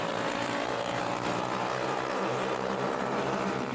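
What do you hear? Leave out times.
Several racing go-kart engines, Briggs & Stratton Animal single-cylinder four-strokes, running together. Their pitch repeatedly rises and falls as the karts accelerate and back off around the track.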